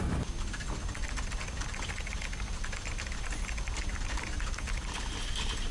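A second of loud, steady low noise from the outdoor scene that cuts off suddenly, then quick, uneven clicking of typing on a laptop keyboard.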